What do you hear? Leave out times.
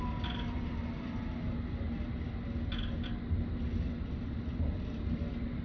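London Underground S8 Stock train heard from inside the carriage: a steady low rumble of wheels on track.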